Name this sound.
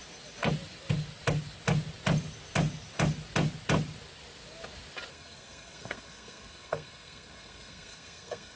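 bamboo striking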